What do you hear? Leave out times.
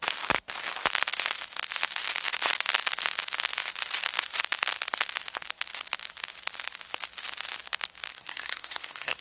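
Dense crackling and popping noise, like static or the surface crackle of a record.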